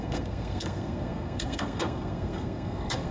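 Tongue-and-groove pliers working a trailer hub's spindle nut loose, giving sharp irregular metal clicks, about eight in all, as the jaws grip, slip and reset on the nut. A steady low rumble runs underneath.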